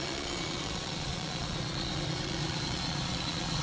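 A car's 140-horsepower engine idling steadily and a little loud, just started after a long spell of cranking that left lots of unburnt fuel in it and after a long time without running.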